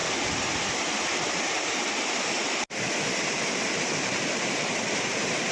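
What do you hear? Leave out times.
Steady rush of water from a rain-swollen waterfall and rocky cascades.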